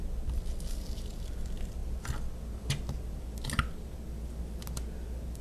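Fingers pressing and squeezing thick white slime in a clear tub: soft wet squishing with a handful of short, sharp sticky pops as air pockets burst and the slime pulls away.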